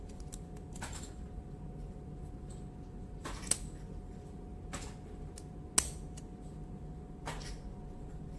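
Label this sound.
padlock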